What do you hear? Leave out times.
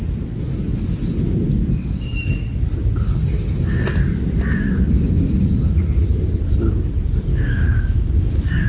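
Garden birds chirping and singing in short scattered phrases, over a steady low outdoor rumble.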